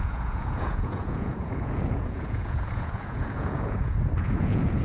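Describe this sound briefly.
Wind buffeting the microphone of a skier's camera on a downhill run, a heavy rumbling rush mixed with the hiss of skis on packed snow.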